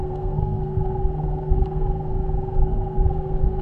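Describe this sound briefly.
Samsung R32 air source heat pump outdoor unit running soon after start-up in hot water mode: a steady two-tone hum over a low rumble.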